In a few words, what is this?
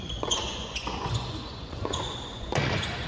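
tennis ball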